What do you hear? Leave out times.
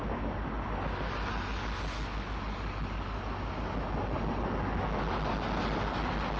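Norfolk Southern 1166, an EMD SD70ACe diesel locomotive, pulling a train slowly forward: a steady low engine throb with wheel and rail noise, growing louder as it approaches.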